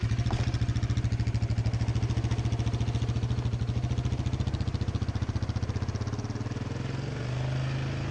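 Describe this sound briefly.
Yamaha Raptor 700R quad's single-cylinder engine running under throttle as it rides about.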